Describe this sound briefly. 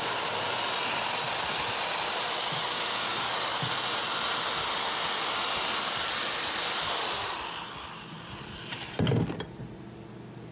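A handheld power tool runs against a steel axe head in two long runs. Each run starts with a rising whine that settles into a steady high-pitched running sound.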